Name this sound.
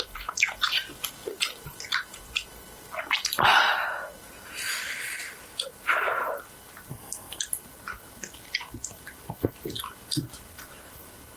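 eating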